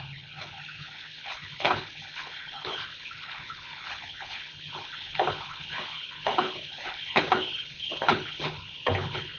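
Wooden spatula stirring thick, bubbling tomato chutney in a frying pan, scraping and knocking against the pan at irregular intervals, more often and louder in the second half, over the steady simmer of the sauce.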